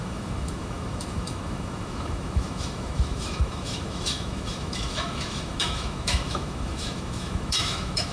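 Metal tongs clinking and scraping against a Chiwawa CAF-606 air fryer's non-stick basket while tossing french fries. A few light clicks at first, then a busier run of clinks from about two and a half seconds in, the loudest near the end.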